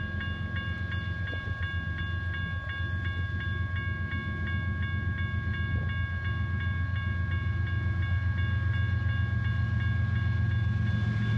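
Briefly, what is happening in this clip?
BNSF freight train's lead diesel locomotive approaching, its low engine rumble and rail noise growing steadily louder.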